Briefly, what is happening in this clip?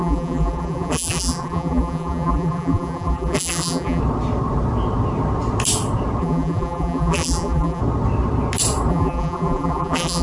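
Relay on a 2-channel RF remote receiver board clicking as it switches 220 V AC lamps on and off in momentary mode while the remote's buttons are pressed and released.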